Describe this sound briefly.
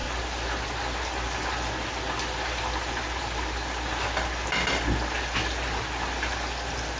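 Beef pieces sizzling steadily in very hot oil in a skillet as they are turned so they cook evenly.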